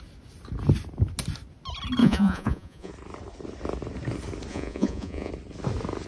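Kitten purring steadily while being stroked, after a few clicks and knocks in the first seconds.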